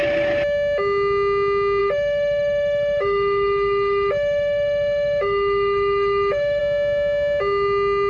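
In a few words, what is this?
level-crossing alarm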